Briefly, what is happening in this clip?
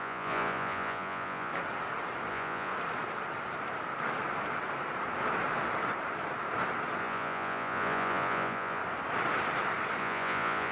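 Heavy tropical downpour: a steady hiss of rain, with water pouring off the edge of a corrugated roof and frequent short, louder spatters.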